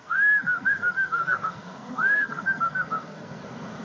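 A person whistling to call horses: two short warbling phrases, each a rising note followed by quick little notes that step downward.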